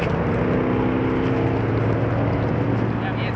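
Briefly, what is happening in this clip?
A car engine running steadily nearby.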